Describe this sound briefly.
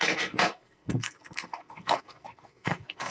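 Cardboard and foil wrappers crinkling, scraping and rustling as a sealed hobby box of baseball cards is opened and its packs are pulled out by hand.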